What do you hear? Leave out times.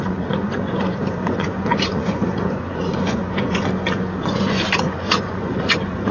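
Someone eating from a foam takeout box: a fork scraping and tapping in the container and a run of short clicks and mouth sounds from chewing, over a steady low hum.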